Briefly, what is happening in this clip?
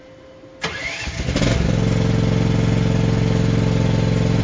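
Mach Pro MP15 mini excavator's engine being started: the starter cranks briefly.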